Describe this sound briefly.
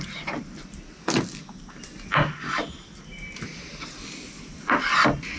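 Kitchen knife slicing soft canned potatoes on a wooden cutting board.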